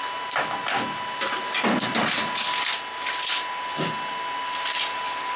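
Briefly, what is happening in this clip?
Irregular clicks, knocks and rustles of tools and parts being handled at a milling machine.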